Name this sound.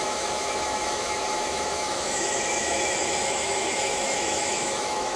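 hair dryer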